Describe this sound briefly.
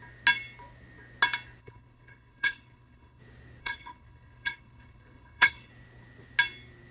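Fingernails clicking against a 20 oz skinny sublimation tumbler as it is turned in the hands.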